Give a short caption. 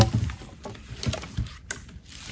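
Footsteps of a person walking over a dry forest floor of needles, grass and fallen branches, with rustling and a few sharp snaps.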